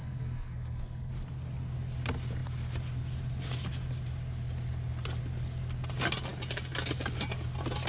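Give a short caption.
Truck engine running with a steady low drone, with several short bursts of clicking and clattering over it.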